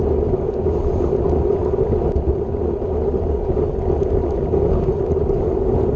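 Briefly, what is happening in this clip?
Steady wind rush and tyre-on-asphalt road noise from a road bike riding at about 35 km/h, picked up by the bike-mounted action camera's microphone.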